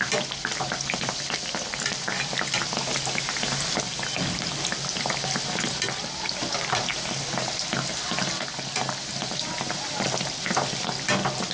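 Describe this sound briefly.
Malpua (sweet banana-batter pancakes) deep-frying in hot oil in a small kadhai: a steady sizzle with many small crackling pops.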